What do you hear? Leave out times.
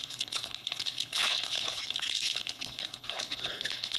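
Foil wrapper of a Topps Opening Day baseball card pack crinkling and tearing as it is ripped open by hand.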